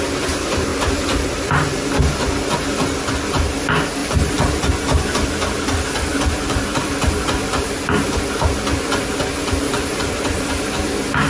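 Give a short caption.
Chef's knife chopping fresh parsley on a bamboo cutting board: a steady run of light, quick taps of the blade, with four louder knocks on the board spread through.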